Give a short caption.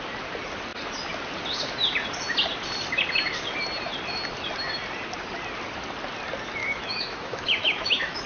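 Steady rush of flowing stream water with birds calling over it.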